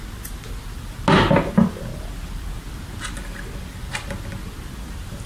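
Scissors and a strand of wool yarn being handled: a sharp snip or clack about a second in, a softer knock half a second later, then a few faint handling clicks.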